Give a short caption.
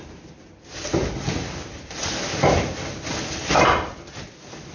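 Demolition debris clattering and knocking as it is handled and dropped into woven rubble sacks, with four sharp knocks spread through and the sacks rustling between them.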